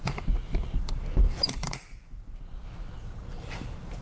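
Sharp metallic clicks and clacks from the recessed latch hardware of an aluminium-edged ATA flight case being handled: one click early, then a quick cluster a little under two seconds in with a brief metallic ring, over low handling rumble.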